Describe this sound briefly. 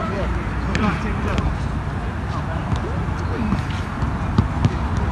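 Outdoor basketball court ambience: faint voices of players and scattered short knocks of a basketball bouncing on the court and of footsteps.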